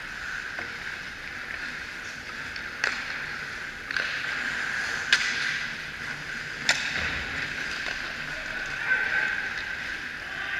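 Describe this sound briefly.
Ice hockey rink ambience: a steady scrape of skate blades on the ice.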